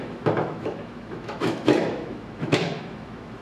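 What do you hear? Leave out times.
Body filler (Bondo) being pried and chipped off a steel car fender with a hand tool: a series of irregular sharp cracks and scrapes, about eight.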